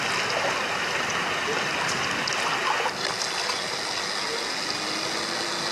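Steady low hiss of outdoor background noise, with a single sharp click about three seconds in and a faint steady hum that comes in near the end.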